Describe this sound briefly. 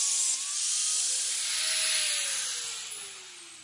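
Electric angle grinder sharpening the hardened steel hammer-head blades of a flail mower: a steady whine with the hiss of the disc on steel.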